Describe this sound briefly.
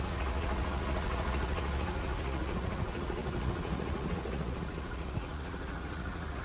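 Isuzu Forward dump truck's diesel engine idling steadily.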